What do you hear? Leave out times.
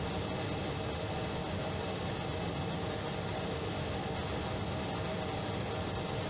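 Steady jet engine and airflow noise of an Airbus airliner in flight, heard inside the passenger cabin, an even rush with a faint constant hum.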